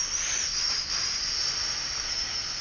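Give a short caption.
Two faint clicks.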